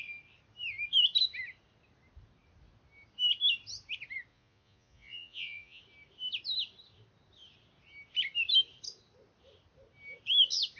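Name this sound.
bird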